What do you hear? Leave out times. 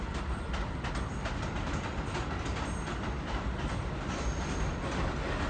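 A diesel work locomotive towing a train of new R211A subway cars past on elevated track.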